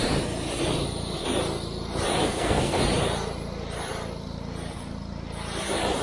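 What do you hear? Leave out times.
Gas pressure washer's Honda engine running steadily, with the hiss of the high-pressure water jet on composite deck boards swelling and fading several times as the wand is swept.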